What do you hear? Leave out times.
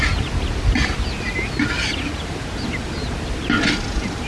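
Ducklings peeping in short, high chirps, with a few sharp knocks in between.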